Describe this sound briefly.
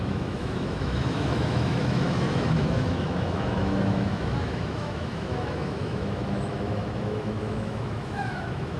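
Steady low rumble of idling vehicle engines, with faint voices in the background.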